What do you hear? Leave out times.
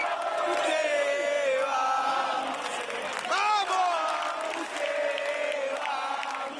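Football supporters in the stands singing a chant together, a large crowd of voices singing without pause, loud and close to the microphone.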